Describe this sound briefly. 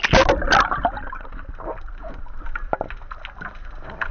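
Water sloshing and splashing around a camera held at the surface among divers in the water.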